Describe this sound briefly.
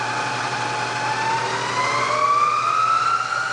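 Bridgeport Series 1 milling machine head running with a steady whine.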